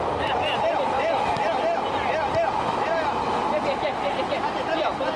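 Futsal players' voices: many short shouted calls to one another, repeating throughout, over a steady hum of city noise.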